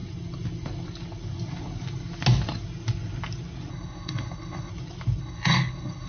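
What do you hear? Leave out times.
Metal ladle stirring soup in a stainless steel pot.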